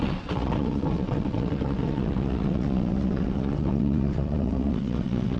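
Harley-Davidson motorcycle's V-twin engine running steadily at idle just after being started.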